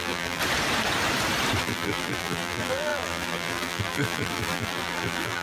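A steady hiss of running water, like a mountain stream, with a string of short, muffled chuckles starting about one and a half seconds in that break into open laughter at the very end.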